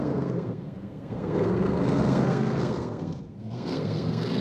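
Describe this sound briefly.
High-performance offshore powerboat engines running flat out as the boats pass one after another.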